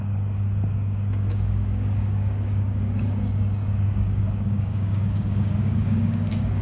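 A steady low hum runs throughout, with a few faint light clicks from handling a ruler and pen on a desk.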